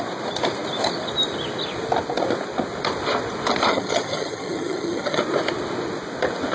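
Scattered light clicks and taps of a T27 Torx bit driver being turned on the top-cover screws of a Stihl concrete cut-off saw, metal tool on screw and plastic housing.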